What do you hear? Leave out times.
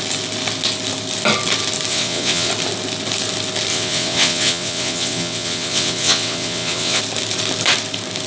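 Sausages and bacon frying in bacon fat in a pan, giving a steady sizzle, with a few soft scrapes and clicks as a block of parmesan is grated over a glass bowl.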